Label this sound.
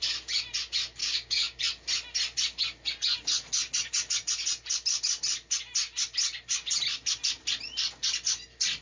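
Java finch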